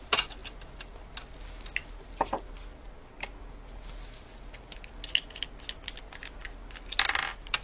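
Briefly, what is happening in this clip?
Light, scattered clicks and taps of small craft tools and pieces handled on a tabletop while stencilling paint onto a metal blank.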